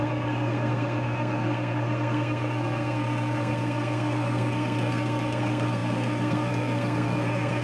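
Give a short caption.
Cisco metal lathe running under power feed, its high-speed steel boring bar taking a cut inside the drive sprocket's bore, an interrupted cut across the old keyway.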